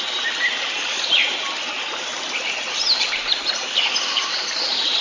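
Water splashing and churning as several people swim in a pond, with birds giving short chirps throughout.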